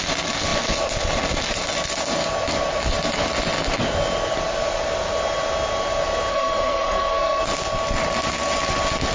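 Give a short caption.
Stick welding arc crackling as a steel tie rod end is welded onto a rod.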